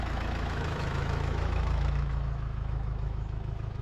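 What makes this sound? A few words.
vehicle engine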